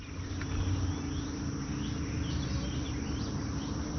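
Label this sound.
boat motor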